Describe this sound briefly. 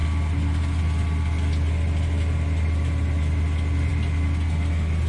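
A tractor's diesel engine runs steadily with a deep drone, heard from inside its cab.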